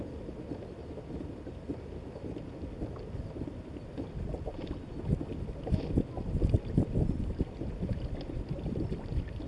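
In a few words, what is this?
boat hull water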